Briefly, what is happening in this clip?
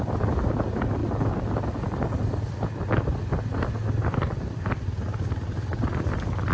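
Motorcycle riding along at steady speed: wind buffeting the microphone over the low, continuous rumble of the engine, with a few light knocks.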